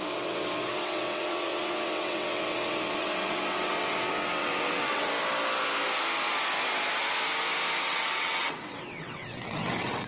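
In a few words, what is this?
tractor engine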